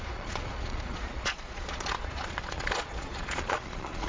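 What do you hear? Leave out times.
Foil booster pack wrapper crinkling and tearing as it is pulled open by hand, a run of sharp crackles and rustles, over a steady low rumble.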